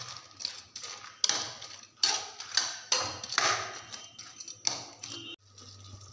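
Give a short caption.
Fried cauliflower pakoras tipped off a steel plate into thick sauce in a steel kadai.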